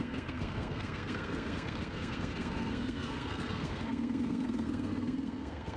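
Dirt bike engine running steadily close by, swelling louder for a second or so about four and a half seconds in, then settling back.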